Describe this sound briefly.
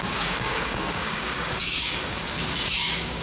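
Chopped onions and whole spices sizzling in hot oil in a large kadhai, stirred with a long metal ladle.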